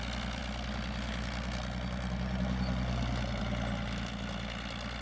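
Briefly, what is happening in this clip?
Fiat 120C crawler tractor's inline six-cylinder diesel engine running steadily under load while pulling a plough.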